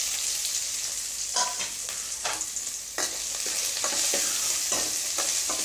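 Chopped small onions (shallots) sizzling in hot oil in a stainless steel kadai as they are sautéed, with a steady hiss. A steel ladle stirs them, scraping and clinking against the pan several times.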